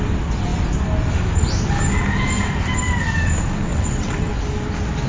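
A faint rooster crowing once, about one and a half seconds in, one call of roughly a second and a half that drops in pitch at the end, over a low steady rumble.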